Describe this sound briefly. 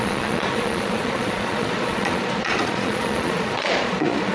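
Cordless power tool spinning off the bolts of a motorcycle's rear brake caliper bracket in several short bursts.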